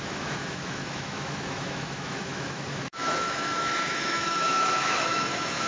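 Steady noise of woodworking shop machinery. After a cut about three seconds in, a KOMO CNC router runs over cabinet panels, with a steady high whine on top of the noise.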